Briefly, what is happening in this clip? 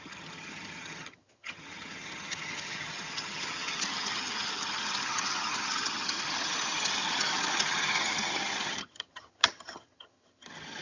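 HO scale model diesel locomotive running on its track.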